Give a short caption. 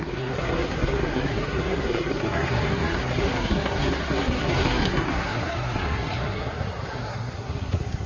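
Motorcycle running while being ridden along a road, a steady noisy rumble with wind on the microphone.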